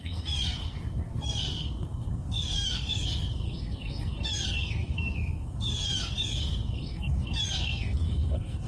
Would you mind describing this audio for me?
Sound effects > Animals
Recorded this blue jay in my back yard with a Samsung Galaxy S23+ using the mobile app WaveEditor and finessed with Adobe Audition.
birdsounds, songbirds, bluejay, backyard, birdsongs, alabama, nature, birds